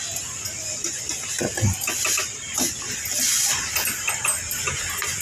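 Scattered light clicks and taps, irregular and not in a steady rhythm, from hands and tools handling parts around an engine's timing belt and tensioner.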